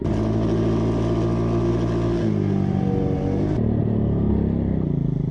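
Small engine of a three-wheeled motor trike running steadily while being ridden. Its pitch steps down about two and a half seconds in and shifts again near the end.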